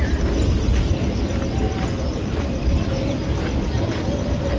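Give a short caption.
Outdoor ambience: birds chirping over a steady low rumble.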